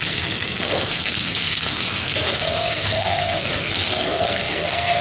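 Whole Indian olives frying in mustard oil in a kadai on a low flame, sizzling softly and steadily while coarsely pounded spice masala is tipped onto them.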